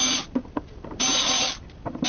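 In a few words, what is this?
electric screwdriver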